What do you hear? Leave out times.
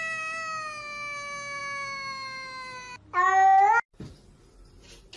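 Tabby cat meowing.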